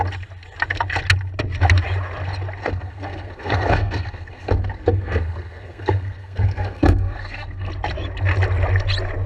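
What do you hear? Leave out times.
Water slapping and splashing against the nose of a stand-up paddleboard, heard close up through the board-mounted action camera, with paddle strokes and a steady low rumble underneath.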